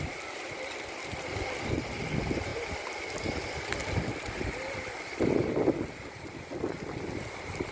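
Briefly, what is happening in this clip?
Wind gusting over the phone's microphone: an uneven low rumble that swells and briefly drops away a few times, over a steady outdoor hiss.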